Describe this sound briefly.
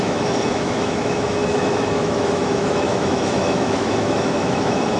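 Steady industrial machinery drone, with a constant mid-pitched hum and a fainter high whine over a noisy wash.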